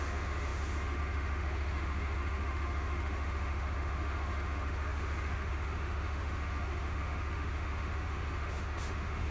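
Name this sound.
tank engine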